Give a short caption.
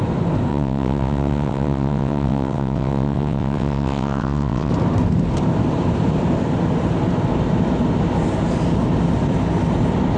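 Steady engine and tyre noise of a car driving along a road.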